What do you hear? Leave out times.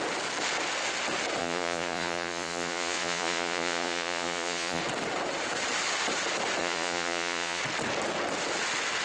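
Fireworks display: a dense, continuous barrage of bangs and crackling from shells bursting and tails rising.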